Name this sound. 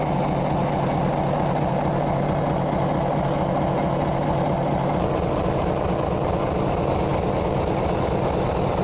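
diesel locomotive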